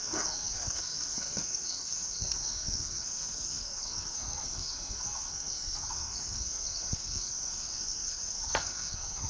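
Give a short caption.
Steady shrill insect chorus, cicadas or crickets, with two high pitches that run without a break.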